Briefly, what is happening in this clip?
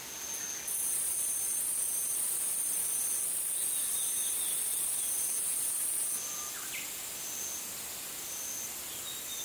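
Summer insect chorus.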